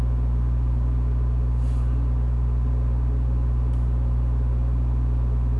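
Steady low electrical hum from the recording setup, with a faint scratch of a pencil on paper about two seconds in and a tiny click near four seconds.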